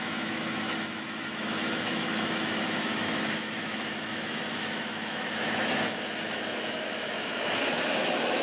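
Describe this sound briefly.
Case IH 620 Quadtrac's 12-litre six-cylinder diesel engine working under load as the tractor pulls a strip-till bar through corn stalks, growing steadily louder as it approaches. Scattered clicks and rattles are heard over the engine.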